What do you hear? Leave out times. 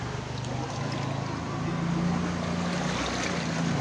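An engine running with a low, steady hum that grows gradually louder, over a constant hiss.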